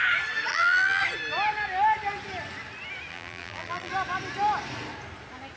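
Distant high-pitched voices shouting and calling across a football pitch, with one loud rising yell about half a second in and fainter calls a few seconds later.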